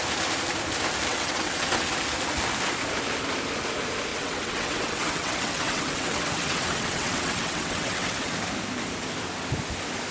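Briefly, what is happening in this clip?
Waterfall pouring down a rock face into a plunge pool: a loud, steady rush of falling water.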